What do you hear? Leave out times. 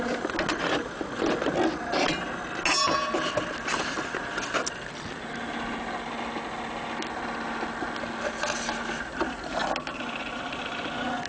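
Vintage gramophone's clockwork spring motor and governor running with a steady buzzing whir, broken by sharp clicks and knocks from handling the mechanism and the wooden cabinet.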